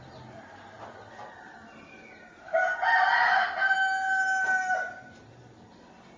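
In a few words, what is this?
rooster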